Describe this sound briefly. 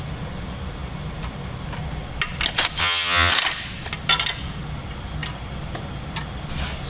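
Metal clanks and clatter from hand tools and engine parts being handled during engine and turbo removal.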